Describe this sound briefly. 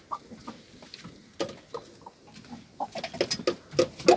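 Chickens clucking while pecking cooked rice from a sheet-metal trough, with short sharp beak ticks against the metal.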